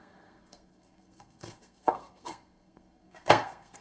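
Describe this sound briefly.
Cleaver chopping a red bell pepper on a wooden cutting board: about five separate knocks of the blade on the board, unevenly spaced.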